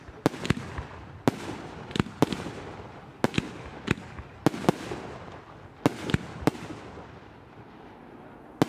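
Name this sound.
fireworks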